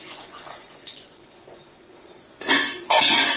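Coconut milk poured softly into curry in a clay pot. Then, nearly two and a half seconds in, a steel ladle scrapes and clinks against a steel bowl in three loud strokes.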